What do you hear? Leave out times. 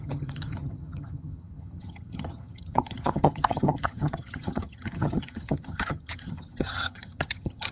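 A shepherd-mix dog chewing and gnawing a hard "everlasting" chew treat.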